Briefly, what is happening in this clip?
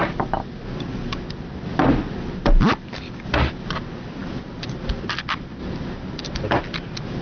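Steel lathe tool holders, boring bars and tool parts being picked up and set down on a mat: an irregular run of sharp metallic clicks, clinks and light knocks.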